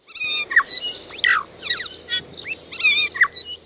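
Birds chirping and whistling: a busy run of quick, varied calls and rising and falling whistles that dies away near the end.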